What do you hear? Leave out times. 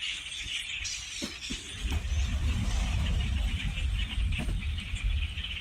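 A huge flock of small dark birds calling all at once, a dense unbroken din of chatter.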